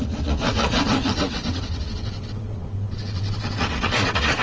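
Graphite pencil scratching back and forth on paper in quick zigzag strokes. There is a short pause a little past halfway, then the strokes come louder near the end.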